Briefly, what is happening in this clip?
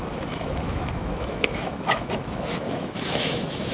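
Wind rumbling on the microphone.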